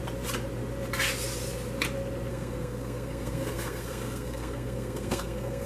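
Tarot cards being drawn and laid down on a cloth-covered table: a few short swishes and soft taps, the longest swish about a second in. A steady low hum runs underneath.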